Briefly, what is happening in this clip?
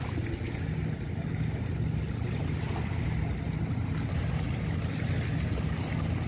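A speedboat running past at speed, its engine drone mixed with wind on the microphone and water wash.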